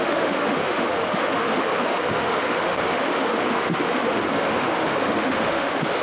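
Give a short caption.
Shallow stream running steadily over a gravel bed, with a few faint sharp clicks.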